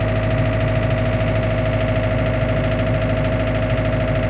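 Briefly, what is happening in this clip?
Compact excavator's diesel engine running steadily while the machine lifts a heavy steel frame.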